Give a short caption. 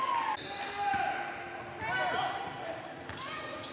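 Pickup basketball game sounds in a large echoing gym: the ball bouncing on the hardwood floor, sneakers squeaking in short sharp chirps, and players' voices calling out.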